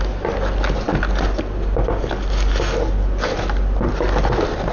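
Tissue paper and a cardboard shoe box rustling and crinkling as leather flip-flops are handled and lifted out, with scattered light knocks and clicks.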